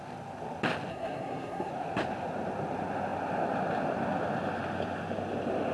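A boxed bale of wood shavings, thrown down from a pickup bed, lands with a sharp thump about a second in, and a lighter knock follows a second later. A steady rushing noise then swells for a few seconds.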